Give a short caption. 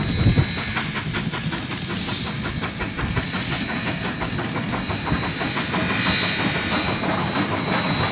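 Steam locomotive hauling passenger cars at speed: a fast, steady exhaust beat mixed with wheels clicking over the rail joints.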